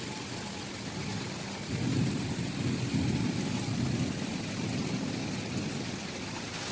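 Steady rain, with a low rumble of thunder that swells about one and a half seconds in and fades over the next few seconds.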